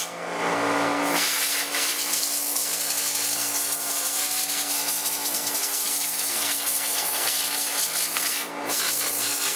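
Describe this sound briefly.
Compressed air hissing hard from an air-hose blow gun, blowing dirt off a 1/5-scale gas RC truck.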